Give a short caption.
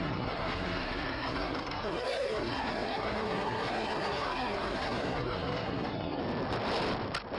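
Wind rushing over the microphone of a camera on a paraglider in flight.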